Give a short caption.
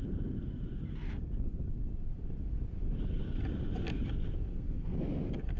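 Wind from a paraglider's flight buffeting the camera microphone: a low rumble that keeps gusting up and down.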